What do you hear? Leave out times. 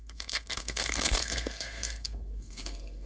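Foil trading-card pack being torn open and crinkled by hand.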